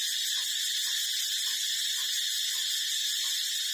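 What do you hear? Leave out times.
A steady, high-pitched buzzing drone.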